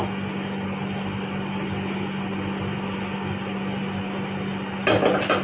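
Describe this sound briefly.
Kitchenware being handled while the porridge is served: a few soft knocks.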